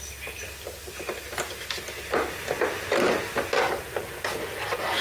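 A run of small, sharp clicks and knocks from hands working the metal and plastic parts of an RC jet's landing-gear linkage, starting about two seconds in.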